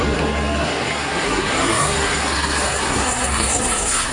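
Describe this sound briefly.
WhiteGMC garbage truck with a Heil front-loader body, its engine running as it creeps along and stops at the cans. Air brakes hiss a few times.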